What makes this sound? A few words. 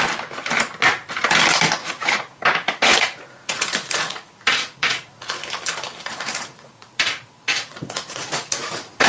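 plastic bag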